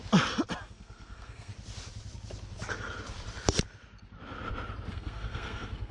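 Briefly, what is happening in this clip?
A steady low rumble with bursts of rustling and scraping, as the rider shifts against a body-mounted action camera.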